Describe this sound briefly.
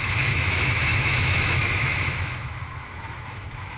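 Airflow rushing over a paraglider pilot's harness-mounted camera in flight.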